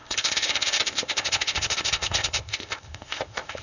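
Ratchet wrench clicking rapidly, about a dozen clicks a second for roughly two seconds, as the nut on a riding mower's rear wheel hub is turned to fasten the wheel back on. A few slower single clicks follow near the end.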